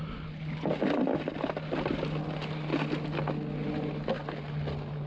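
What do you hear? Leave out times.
A yabby net being shaken out over a foam sorting tray.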